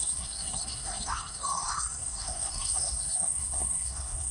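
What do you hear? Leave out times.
Several wild birds calling: short downward-sliding whistled notes, often in quick runs of three or four, and thin high chirps. Beneath them run a steady high-pitched buzz and a low rumble of wind on the microphone.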